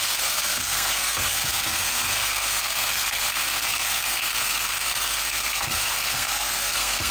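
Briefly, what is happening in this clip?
Marinated chicken pieces sizzling as they fry in a little oil in a nonstick frying pan, with a steady hiss. A wooden spatula stirs them, with occasional light scrapes and taps against the pan.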